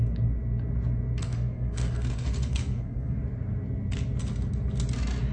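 Small sewing buttons clicking and clattering against one another and the tin as they are picked through by hand: an irregular scatter of light clicks.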